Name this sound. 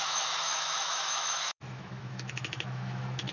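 jigsaw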